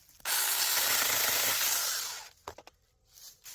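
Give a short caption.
Battery-powered Tomyvic 6-inch cordless mini chainsaw running in four bursts as it cuts into a branch.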